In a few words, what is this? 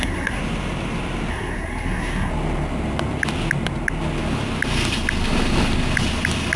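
bus engine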